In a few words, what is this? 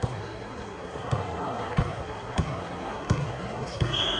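ball bouncing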